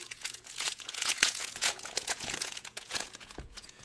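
Plastic-foil trading card pack wrapper crinkling as it is handled and opened, in irregular rustles that fade toward the end.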